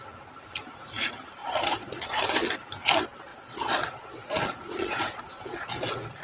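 People biting and chewing crispy fried snack chips, a run of irregular crunches close to the microphone.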